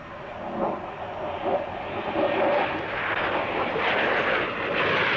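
Jet aircraft engine noise, a dense rushing roar that builds steadily and is loudest near the end as the jet passes close.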